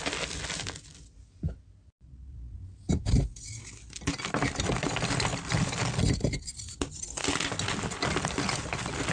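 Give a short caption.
Pressed gym chalk blocks crushed and crumbled in bare hands: dry crunching and crackling in repeated squeezes, with short pauses between them.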